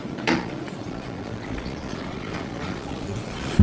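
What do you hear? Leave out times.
Kitchen handling knocks.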